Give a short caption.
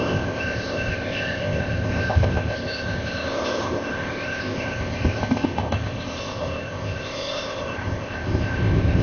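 Double-stack intermodal freight train rolling past: a steady rumble of well cars, with wheels clacking in an even rhythm over rail joints. A level-crossing warning bell rings steadily over it.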